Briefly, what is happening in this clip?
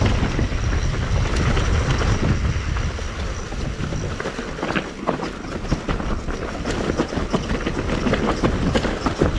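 Electric mountain bike riding down a rough dirt trail: tyres rolling over dirt and stones, with a continuous dense clatter of the chain and frame rattling over the bumps.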